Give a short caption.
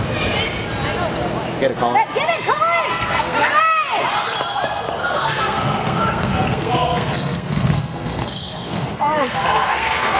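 Youth basketball game on a gym's hardwood court: the ball bouncing as it is dribbled and sneakers squeaking, under steady shouting and chatter from players and spectators.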